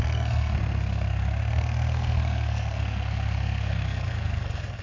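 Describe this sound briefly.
Massey Ferguson 245 DI tractor's diesel engine running steadily under load while pulling a tined cultivator, fading as the tractor moves away.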